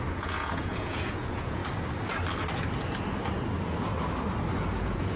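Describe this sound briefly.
Sharp clicks and a short scrape from an LED batten light fixture being pressed into place by hand along its length.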